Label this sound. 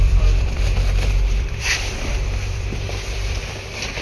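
fabric rustling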